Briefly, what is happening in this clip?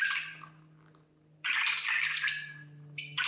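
Slime squirting out of the necks of squeezed balloons into a glass dish.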